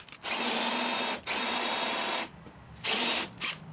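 Milwaukee M18 cordless drill boring into a scrap board with a spade bit, run in bursts: two runs of about a second each, then a shorter one about three seconds in.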